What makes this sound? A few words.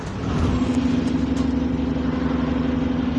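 bus engine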